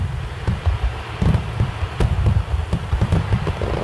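Fireworks display: a dense, continuous run of aerial shell bursts, low booms and rumble with sharp cracks several times a second.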